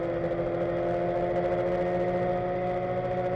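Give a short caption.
Ford Focus race car's turbocharged engine under load, heard from inside the cabin. It pulls slowly up through the revs in one gear.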